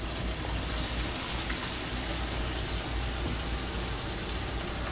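Onion pyaji (pakoras) deep-frying in a pan of hot oil, sizzling with a steady hiss.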